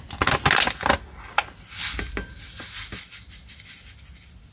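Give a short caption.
Hands handling a plastic packet of instant snow powder over a cut-glass bowl.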